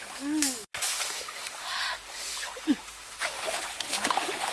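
Shallow creek water splashing and sloshing as a person wades and grapples with a snake, with a few short vocal exclamations. The sound drops out completely for an instant about a second in.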